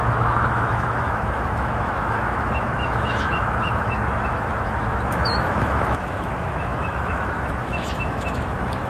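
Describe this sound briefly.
Steady rush of river water flowing over a stony bed.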